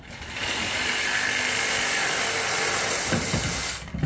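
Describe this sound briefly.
Hand tools working ABS drain pipe.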